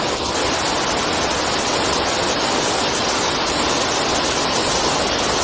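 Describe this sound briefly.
Steady heavy rain, an even unbroken hiss with no drops or thunder standing out.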